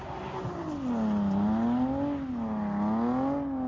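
Car engine revving hard through a burnout, its pitch rising and falling in slow waves about every second and a half, over the hiss of spinning tyres.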